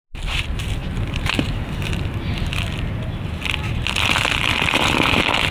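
Dry red brick sand crushed between the fingers, with the grit pattering onto a piece of cardboard: a dense, gritty crackling from about three and a half seconds in. Near the start there is a brief cut to silence.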